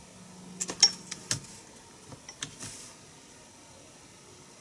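Key presses on the small keyboard of a Poqet PC palmtop: a few scattered key clicks, most of them in the first three seconds.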